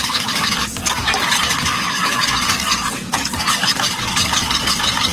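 A metal spoon stirring sauce in a stainless steel saucepan, with a few sharp scrapes and clicks against the pan, over a steady low rumble.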